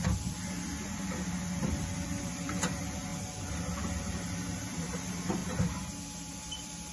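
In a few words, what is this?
machining center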